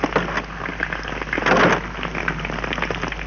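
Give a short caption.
Gunfire in a shootout: scattered sharp gunshots, some much louder than others, over a steady crackling hiss.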